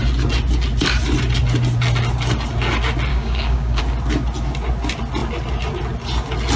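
Kitchen knife cutting into the thick, bumpy rind of a whole jackfruit: faint, irregular scraping strokes with a single sharper knock about a second in, over a low steady hum.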